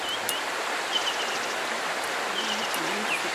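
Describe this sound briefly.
Bushveld ambience: a steady rustling hiss with small bird chirps recurring throughout.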